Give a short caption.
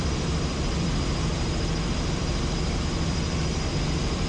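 Helicopter in flight: a loud, steady, unchanging drone of engine and rotor, with a thin high whine above it.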